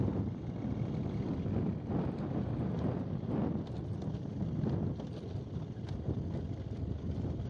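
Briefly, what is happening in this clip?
Motorcycle riding over a rough dirt track: a steady, noisy rumble of engine and road noise, with scattered knocks and rattles from the bumps.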